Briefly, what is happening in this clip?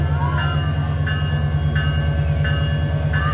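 Diesel locomotive engine running with a deep, steady drone.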